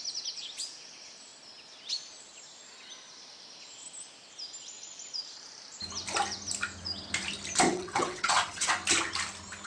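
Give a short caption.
Several birds chirping and trilling in quick short calls.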